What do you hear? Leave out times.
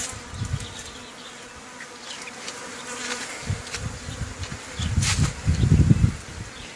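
A heavily pregnant sow, close to farrowing, rooting in dry straw bedding with faint rustles.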